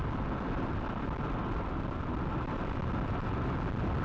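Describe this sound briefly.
Steady road and tyre noise with engine drone, heard from inside a car's cabin while it cruises along a highway.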